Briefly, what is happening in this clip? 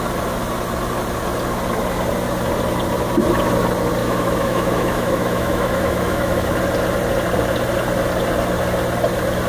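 Steady electric hum of running aquarium equipment, such as the tank's pump.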